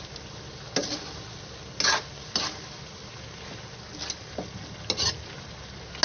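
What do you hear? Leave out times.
Metal ladle scraping and knocking against a wok while vegetables and pork are stir-fried, over a steady low sizzle. There are about ten scrapes and clanks at irregular intervals.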